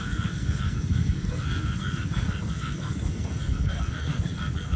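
Frogs croaking in a steady chorus over a low rumble.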